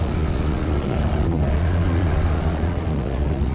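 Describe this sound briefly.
Steady low machine hum under a hiss of water spraying from a hose nozzle.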